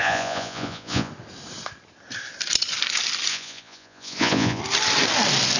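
A sharp metal clank as the old cast iron brake rotor is set down, then handling noise: a few smaller knocks and long spells of scraping and rustling, loudest in the last couple of seconds.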